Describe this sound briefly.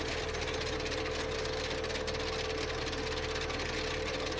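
Ford 7740 tractor's diesel engine running steadily under load, pulling a tined grassland aerator whose tines and frame rumble and rattle over the ground.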